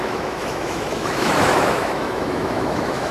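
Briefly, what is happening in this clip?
Surf and wind ambience.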